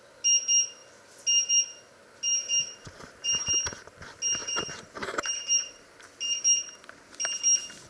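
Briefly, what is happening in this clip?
Electric hob's timer alarm going off.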